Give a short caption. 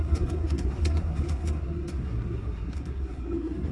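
Prinoth Bison snowcat's diesel engine running under load as the front blade pushes snow, heard from inside the cab.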